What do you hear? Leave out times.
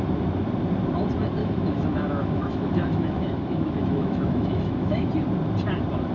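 Steady low rumble of tyres and engine inside a moving car's cabin.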